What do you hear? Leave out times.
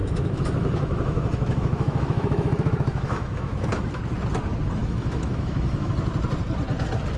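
Quarter midget race car engines running in a line of cars, heard from the driver's seat of one of them.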